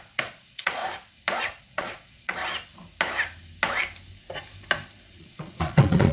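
A spoon scraping and tapping chopped onion and garlic off a plastic cutting board into a wok of hot melted butter, in sharp strokes about twice a second, with light sizzling. Near the end a louder knock as the spoon goes into the pan to stir.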